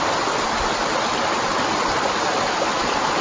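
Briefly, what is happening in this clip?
Small freestone brook-trout stream rushing steadily over riffles and small whitewater drops.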